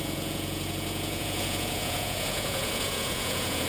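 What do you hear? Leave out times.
Subaru Impreza 2.0 GT Turbo's flat-four engine pulling the car along the road, with steady road and wind noise, picked up by a camera on the front spoiler.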